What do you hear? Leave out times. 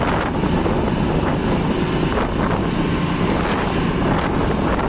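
A Kubota tractor's diesel engine running steadily as it drives along the road, under constant wind noise on the microphone.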